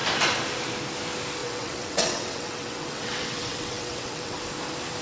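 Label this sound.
machinery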